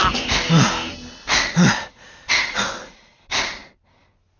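A person's heavy, gasping breaths, five or so in a row, growing quieter and further apart until they stop about a second before the end.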